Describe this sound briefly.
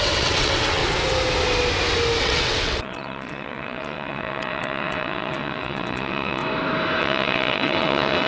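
Jet airliners passing low overhead on landing approach, the engine whine dropping in pitch as each one goes over.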